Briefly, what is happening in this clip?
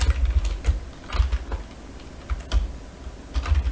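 Typing on a computer keyboard: a quick, irregular run of keystrokes, with short pauses between bursts.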